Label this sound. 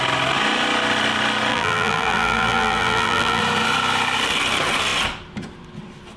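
jigsaw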